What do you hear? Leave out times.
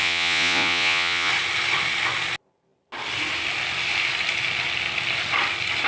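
Penne and tomato-onion sauce sizzling in a kadai while a spatula stirs through it.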